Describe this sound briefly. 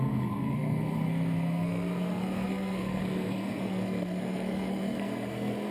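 Chevrolet 305 small-block V8 of a bomber-class stock car, heard from inside the cockpit, running hard through a race.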